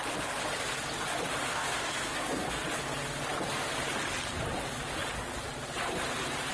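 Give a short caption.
Splashing and sloshing water from a long, slicey freestyle kayak doing repeated cartwheels, its bow and stern driving down into the water with paddle strokes.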